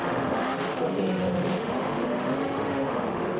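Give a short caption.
NASCAR Sprint Cup car's V8 engine revving hard through a burnout, its rear tyres spinning and smoking on the pavement; the engine pitch rises and falls a little as the throttle is worked.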